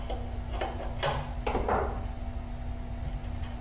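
Short metallic clinks and taps from a collet wrench on the collet nut of a CNC router spindle during a bit change, the two sharpest just after a second in, one with a brief ring. A steady low hum runs underneath.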